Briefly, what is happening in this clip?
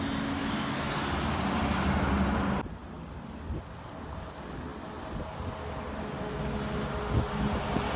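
Heavy diesel tanker lorries and other highway traffic passing close by, engine and tyre noise swelling and fading with each vehicle. Short horn toots sound several times.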